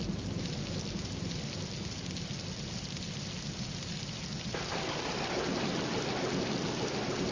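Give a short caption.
Thunderstorm: a long roll of thunder over steady rain.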